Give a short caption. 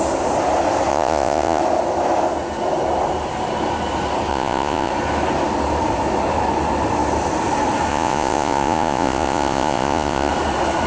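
Kawasaki Heavy Industries C151 metro train running between stations: a loud, steady running noise of wheels and motors on the rails.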